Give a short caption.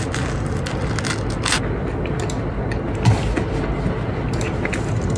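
Laptop keyboard keys tapped now and then: scattered single clicks.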